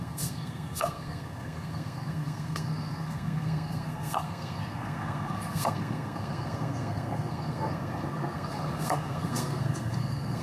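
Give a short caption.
A cleaver chopping peeled potato on a wooden cutting board.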